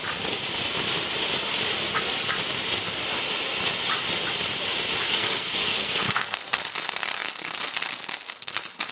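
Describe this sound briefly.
Poker Face (DM705) fireworks fountain burning.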